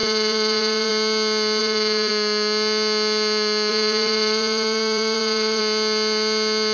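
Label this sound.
model engine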